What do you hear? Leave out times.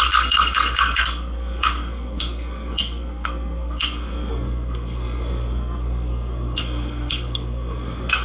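A metal spoon clinking against the inside of a small porcelain cup while stirring melted gelatin.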